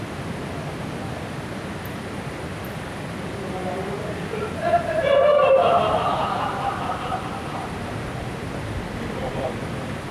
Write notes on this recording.
Ambiente nocturno en el pueblo a través de la ventana de Cal Xico. Los vecinos charlan animadamente, un gato próximo maulla. Se sienten ladridos y coches en la distancia mientras el viento agita las hojas de los árboles en la calle. El reloj de la iglesia marca la medianoche.